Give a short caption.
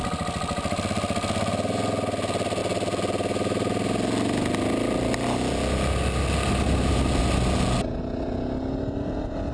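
Motorcycle engine running under way.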